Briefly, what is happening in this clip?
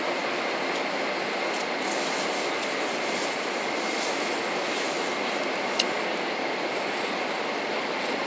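Steady running noise of a 500 series Shinkansen heard inside the passenger car, an even rumble with a faint steady high tone over it. A few light clicks.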